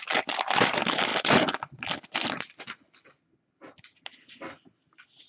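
Foil trading-card pack wrapper being torn open and crinkled, loud and crackly for about two seconds. Fainter rustling and light ticks follow as the cards are handled.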